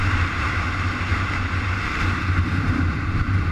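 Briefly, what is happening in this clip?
Steady wind and road noise from riding along a gravel road: wind buffeting the microphone over a low rumble from the tyres on the dirt, swelling and easing slightly.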